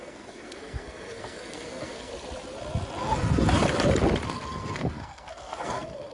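Segway X260 electric dirt bike riding over a rocky dirt trail: the electric motor's whine rises and falls in pitch with the throttle, under a rush of rattling and wind noise that swells loudest about three seconds in.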